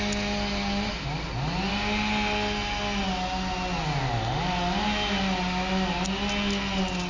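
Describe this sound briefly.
Chainsaw run at high throttle, its pitch dipping and recovering again and again as the chain bogs in the wood during a cut.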